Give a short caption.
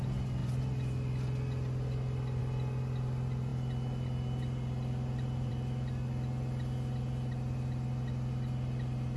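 Inside the cab of a Jayco Seneca Super C motorhome on a Freightliner diesel chassis, driving down a mountain highway: a steady low engine drone with road noise. Under it, faint, evenly spaced ticking of the hazard-light flasher.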